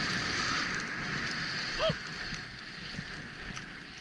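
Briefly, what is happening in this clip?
Skis hissing and swishing through deep powder snow, with wind rumbling on the helmet camera's microphone and soft thumps from the turns.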